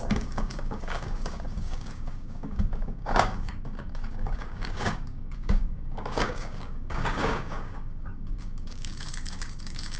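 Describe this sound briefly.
Hockey card blaster box and its foil card packs being torn open and handled: several short sharp rips of wrapper and cardboard.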